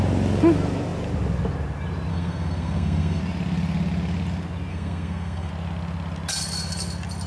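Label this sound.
engine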